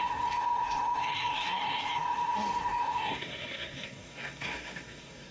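The EAS attention signal, two steady tones sounding together just under 1 kHz, plays from an FM radio's speaker during a required monthly test and cuts off about three seconds in. A buzzy, higher beep pulses alongside it about every second and a half.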